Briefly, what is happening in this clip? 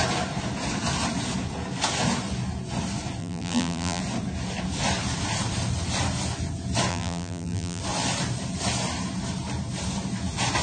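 Plastic bag rustling and crinkling in short irregular swishes as it is handled and filled.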